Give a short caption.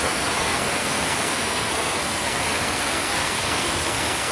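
Heavy rain falling steadily onto puddles and wet ground, a constant even hiss.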